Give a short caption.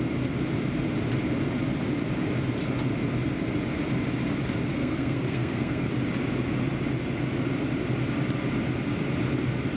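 Steady cabin noise inside a Boeing 737-800 airliner during descent: a constant low rumble of airflow and its CFM56 jet engines, with a faint steady high whine.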